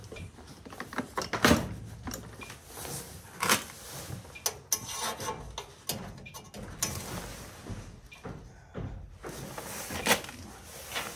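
Hand tools and parts being handled: irregular clicks, knocks and rustling as tools are rummaged through in a soft tool bag and worked with at the furnace, with a few sharper knocks standing out.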